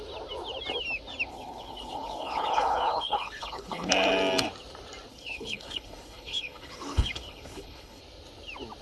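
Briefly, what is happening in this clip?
Goats bleating.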